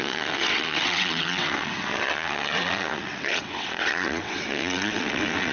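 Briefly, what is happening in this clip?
Motocross dirt bike engines revving hard and easing off again and again, the pitch rising and falling as the bikes climb and jump the dirt track. Scattered short knocks cut in through the engine noise.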